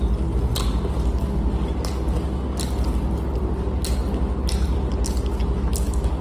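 Crisp mix of sev and puffed rice (bhel puri) crunching in sharp, separate crunches about once a second, over a steady low hum.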